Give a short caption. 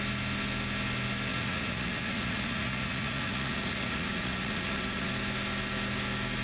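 Rotax 912 iS Sport four-cylinder engine and propeller of an F6 Hydran, heard from inside the cockpit, running steadily at high power during the takeoff roll, holding an even pitch throughout.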